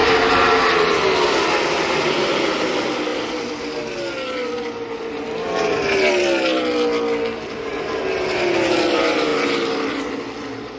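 NASCAR Cup Series stock cars' V8 engines racing past in packs, the pitch falling as each group goes by, three passes in a row.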